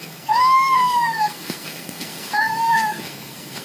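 Tabby cat meowing twice: a long call of about a second that rises and then falls in pitch, then a shorter one.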